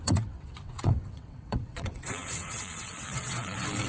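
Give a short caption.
Sharp clicks and knocks of gloved hands handling parts around a 12-volt car battery.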